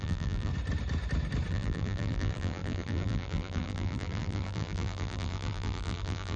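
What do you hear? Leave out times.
Ducati MH900e's air-cooled 904 cc L-twin idling steadily through its Termignoni exhaust, an even, rapid run of low exhaust pulses.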